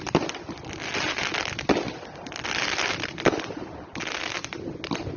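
Fireworks going off: a dense run of crackling pops, with three louder bangs about a second and a half apart.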